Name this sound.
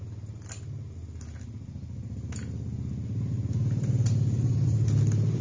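vehicle engine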